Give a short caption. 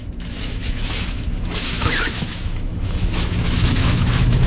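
Steady low hum of restaurant kitchen equipment under dense crackling and rustling, with aluminium foil being handled and crinkled.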